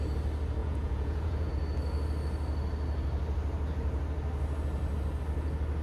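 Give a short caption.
Technical Park Street Fighter pendulum ride's machinery running with the arm hanging at the bottom.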